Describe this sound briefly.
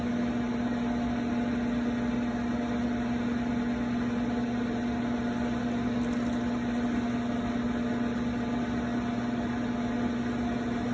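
Electric potter's wheel motor running at steady speed: a constant hum with one strong low tone.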